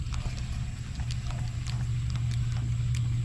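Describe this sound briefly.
Casting and retrieving a bass lure on a rod and reel.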